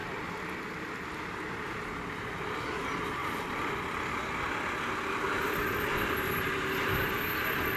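Fire engine's diesel engine running as the truck drives slowly up and past, growing steadily louder as it comes nearer.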